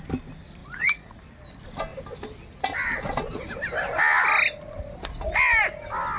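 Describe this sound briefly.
A flock of house crows cawing: harsh calls from several birds come in repeated clusters, overlapping one another, with short lulls between.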